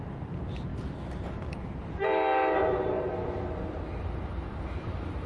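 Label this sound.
train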